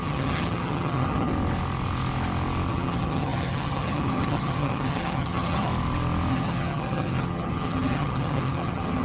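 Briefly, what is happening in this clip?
A motor running steadily with a constant hum, holding the same pitch throughout.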